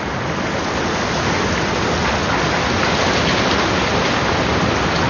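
Steady rain pattering, an even hiss of drops that grows slightly louder.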